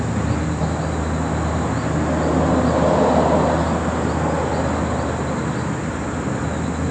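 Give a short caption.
Outdoor ambience of insects droning steadily at a high pitch over a low steady hum.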